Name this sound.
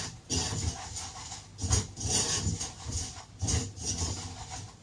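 wooden spoon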